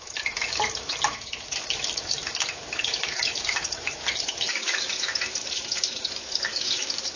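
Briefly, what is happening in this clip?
Batter-coated chicken breasts frying in hot vegetable oil in a deep pan, a steady crackling sizzle, with eggs frying in butter in a small skillet alongside.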